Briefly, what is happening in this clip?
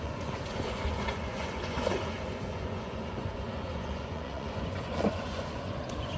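Steady rushing noise with wind buffeting the microphone, over water spilling from a small weir, and a few brief splashes as a hooked rohu thrashes at the surface.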